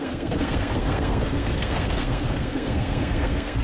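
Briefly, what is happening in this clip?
Hardtail mountain bike riding fast down a dirt trail: wind rush on the microphone over the rattle and rumble of tyres and frame, with a steady buzzing tone underneath.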